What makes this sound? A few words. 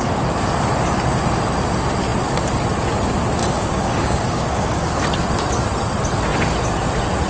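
outdoor ambience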